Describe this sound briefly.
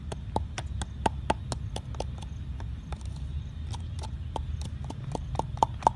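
Quick, irregular clicks and taps of utensils and food being handled during food preparation, hard objects knocking against a cup and a board, over a steady low hum.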